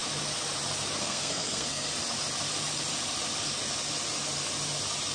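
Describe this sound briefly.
Multi-spindle yarn winding machine running steadily: an even, high whirring hiss over a constant low hum.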